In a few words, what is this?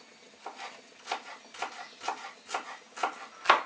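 rooster, knife chopping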